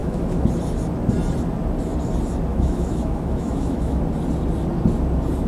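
Marker writing on a whiteboard: a run of short, high, scratchy strokes, one after another, as letters are written.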